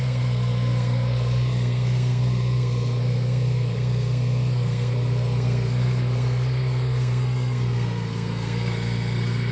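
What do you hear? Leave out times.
Kawasaki Z900RS inline-four engine idling steadily through a Moriwaki Monaka long-tail aftermarket muffler.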